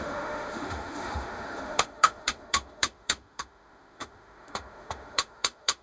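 Quick light hammer taps on the Rochester Quadrajet carburetor's metal body, about four a second. They start about two seconds in and pause briefly near the middle.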